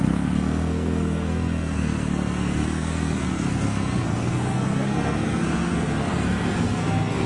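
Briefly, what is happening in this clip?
Street traffic noise: vehicle engines running and passing.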